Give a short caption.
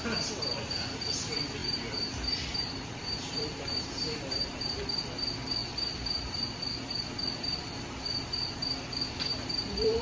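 Crickets chirping in a steady, evenly pulsed high trill, with a low steady hum underneath.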